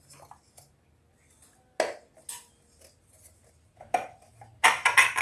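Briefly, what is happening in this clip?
Metal chandelier parts clinking and rattling as they are handled: a few sharp clinks.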